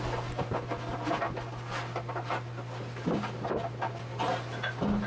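Glued 2x4 lumber being handled and set against a steel basement support post: a scattering of light wooden knocks and rubs, with a sharper knock near the end, over a steady low hum.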